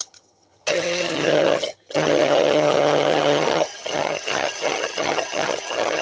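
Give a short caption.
Electric immersion blender running in a tall plastic beaker, puréeing minced meat, tomatoes and burrata into a thick sauce.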